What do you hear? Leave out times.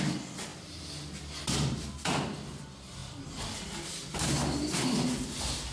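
Punches and kicks landing during kickboxing sparring: boxing gloves and shins smacking on bodies and gloves in a string of sharp thuds at irregular intervals.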